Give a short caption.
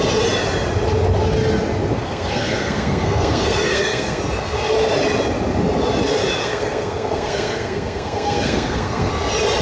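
Freight train cars rolling past, with wheels squealing and a regular repeating clatter from the wheels over the rail.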